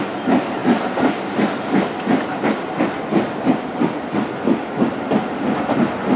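Steam-hauled train of coaches rolling past close by, with a steady, even rhythmic beat of about three strokes a second.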